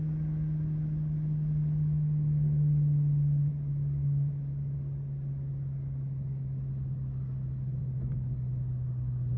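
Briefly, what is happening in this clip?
2022 Toyota GR86's 2.4-litre flat-four running through an aftermarket cat-back exhaust, held at a steady engine speed with an even low drone that sags slowly in pitch.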